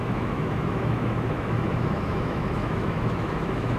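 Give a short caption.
Steady low hum under an even rushing noise.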